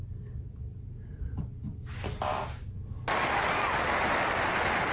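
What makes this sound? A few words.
crowd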